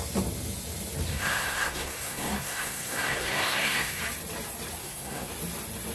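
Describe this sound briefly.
Water running from a tap and splashing, with several louder surges.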